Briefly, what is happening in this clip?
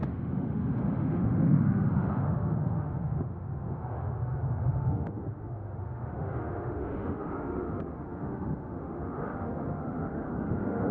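Twin-engine business jet with rear-mounted engines taking off and climbing away.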